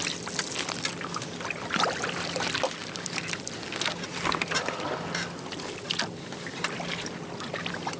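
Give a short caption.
Double-bladed kayak paddle strokes through calm water: blades dipping and pulling, water trickling and dripping off the blades, with frequent small splashes and a few sharper taps.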